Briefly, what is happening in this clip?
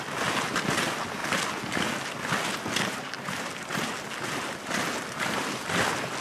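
Boots of a marching column of soldiers crunching on packed snow, a dense rhythmic tramp of many feet.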